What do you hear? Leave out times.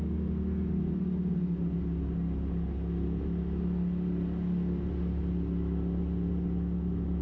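Polaris RZR side-by-side's engine running at low revs at low road speed, its pitch falling and rising gently with the throttle.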